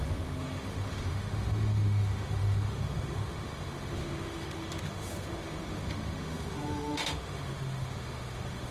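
Bus engine running and road noise heard from inside the bus as it drives along, a steady low hum that swells for a second or so about a second in. About seven seconds in there is one short, sharp sound.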